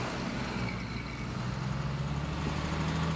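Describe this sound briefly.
Triumph TR6 straight-six engines running at low speed as the cars pass close by, a low, steady exhaust note.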